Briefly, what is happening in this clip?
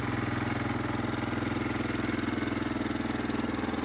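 Yamaha Kodiak ATV's single-cylinder engine running as the quad climbs the loading ramps into a pickup bed.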